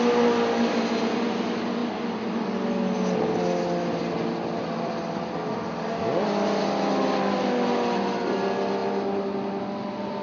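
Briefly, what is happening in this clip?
A pack of shortcar racing cars running hard, several engine notes overlapping and rising and falling in pitch as they accelerate and lift.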